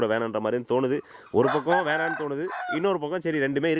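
A rooster crows once, a single long call that swoops up and holds for about a second and a half, starting about one and a half seconds in.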